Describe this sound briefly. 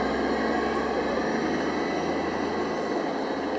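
Orion VII hybrid-electric transit bus driving away, its drive giving a whine of several steady tones that slowly fades as the bus recedes.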